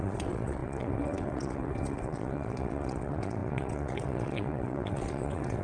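Kitten chewing its food: small, irregular clicks over a steady low background noise.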